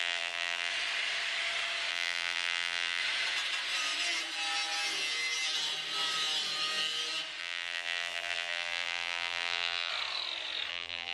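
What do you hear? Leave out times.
Electric angle grinder cutting through a metal bracket, its whine dipping in pitch and recovering as the disc bites into the cut.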